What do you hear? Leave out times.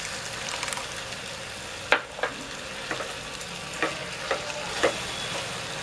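Okra and prawn curry sizzling steadily in a nonstick frying pan with freshly poured tamarind juice.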